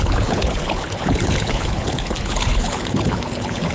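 Wind buffeting the microphone over a steady low rumble, with small waves lapping against the hull of a fishing boat and scattered light knocks.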